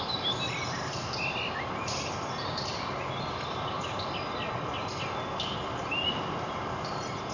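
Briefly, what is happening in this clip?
Woodland ambience: many small birds chirping and twittering over a steady background hiss.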